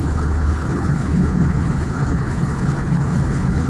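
Low, steady rumble of a passing vehicle.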